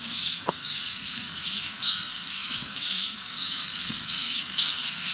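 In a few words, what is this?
robot servos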